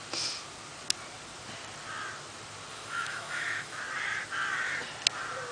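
A bird calling with a run of about six harsh caws in quick succession in the second half, crow-like, with two sharp clicks, one half a second in and one near the end.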